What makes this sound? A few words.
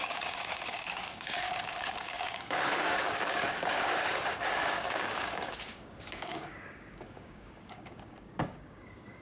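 cocktail shaker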